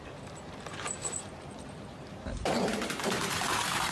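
A few faint high-pitched chirps, then about two and a half seconds in a fast, dense clicking starts and grows louder: a small puppy's claws pattering on a hard floor as it runs.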